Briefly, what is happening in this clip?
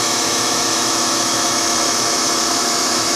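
CNC Auto-Motion Motioncat wood lathe turning a baseball bat: the spinning wooden blank is cut by the tool head in a steady, loud machining noise with several held tones.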